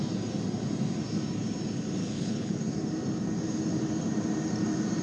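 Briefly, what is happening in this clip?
Airbus A330 jet engines running with a steady, many-toned whine.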